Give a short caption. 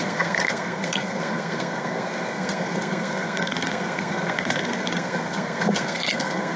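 Plastic medicine bottles, a funnel and a screw cap being handled on a bench: scattered light clicks and knocks.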